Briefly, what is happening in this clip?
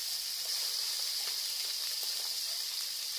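Marinated chicken pieces frying in hot oil in a non-stick pan: a steady, loud sizzle.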